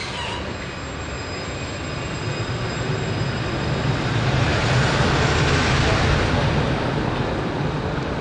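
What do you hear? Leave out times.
A tram passing close by.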